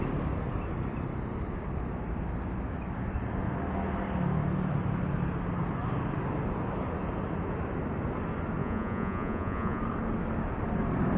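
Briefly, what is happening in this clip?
Road traffic noise.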